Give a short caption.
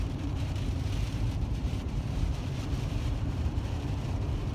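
Steady road noise heard inside a vehicle's cabin at highway speed: a low tyre and engine rumble with an even hiss from the wet pavement.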